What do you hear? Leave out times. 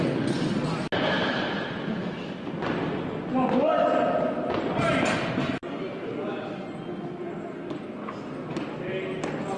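Indistinct voices echoing in a large indoor hall, with several sharp, heavy thuds scattered through it.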